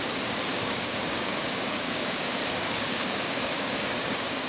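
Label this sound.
waterfall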